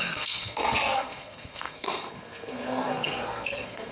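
Tennis racket strikes on the ball: a sharp crack as the serve is hit, then another crack about two seconds in.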